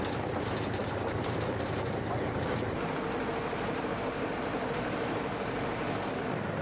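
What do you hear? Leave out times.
Bucyrus-Erie 15B cable backhoe travelling on its crawler tracks.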